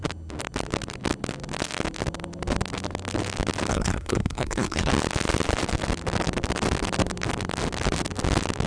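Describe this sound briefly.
Harsh crackling noise on the in-car microphone that buries the race car's engine.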